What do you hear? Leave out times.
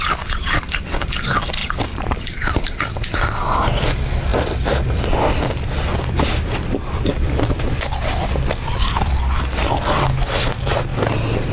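Close-miked crunching and chewing of blue-dyed crushed ice eaten by the spoonful, the icy crystals cracking between the teeth in a dense, continuous stream of small crunches. A spoon scrapes through the ice in between bites.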